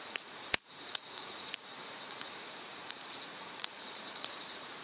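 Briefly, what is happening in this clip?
Cedar firewood burning on an open ground fire, crackling with irregular sharp pops. A stream rushes steadily underneath, and insects trill faintly.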